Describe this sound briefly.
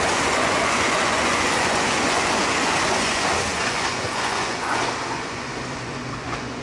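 TEMU2000 Puyuma tilting electric multiple unit passing through a station.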